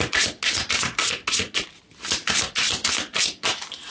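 A tarot deck being shuffled by hand: a quick run of crisp card flicks and slaps, about six a second, with a brief pause about two seconds in.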